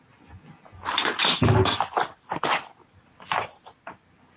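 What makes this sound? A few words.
rustling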